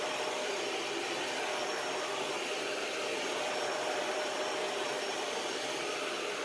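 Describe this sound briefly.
Dyson DC41 Animal Complete upright vacuum cleaner running with a steady motor hum.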